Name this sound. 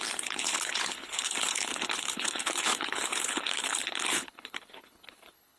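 plastic bag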